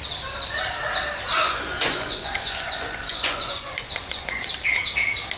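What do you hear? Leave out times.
Birds calling: rapid high chirping throughout, with lower, arched calls in the later part. A few sharp clicks and knocks stand out among them.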